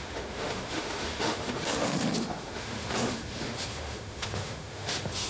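A handful of separate knocks and clatters of objects being handled, the loudest and heaviest about two seconds in, with lighter ones about a second later and near the end.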